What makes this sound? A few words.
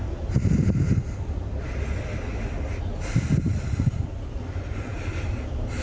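water tap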